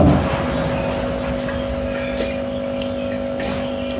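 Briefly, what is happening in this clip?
Fork and spoon clicking and scraping on a plate during a meal, over a steady hum.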